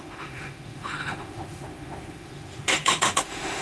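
Four quick, sharp knocks in about half a second, some three seconds in, typical of a hammer tapping nails into sawo wood boards.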